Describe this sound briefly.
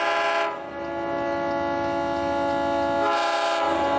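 LIRR EMD DE30AC diesel locomotive's Nathan K5LL five-chime air horn blowing a long, long, short, long sequence on approach.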